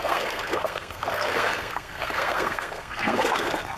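Feet wading through shallow river water, the water sloshing and swishing in uneven surges with each step.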